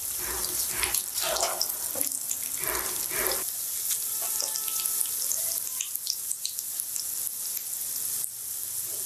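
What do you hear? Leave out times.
Ghee sizzling in a nonstick frying pan as jaggery melts into it and bubbles, with a silicone spatula stirring and scraping the pan in short repeated strokes over a steady sizzle.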